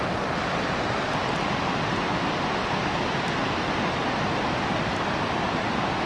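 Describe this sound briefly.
Steady, even rushing noise with no distinct events, the sound of rushing water or wind outdoors.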